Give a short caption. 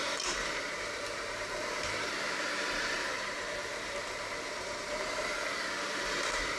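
Electric hand mixer running steadily as its beaters work a thick dough in a stainless steel bowl, the motor note swelling and easing with the load. A few sharp clacks cut in where the beaters strike the bowl.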